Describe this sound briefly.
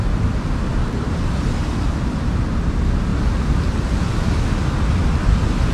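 Wind buffeting the microphone, a steady low rumble with a light hiss over it.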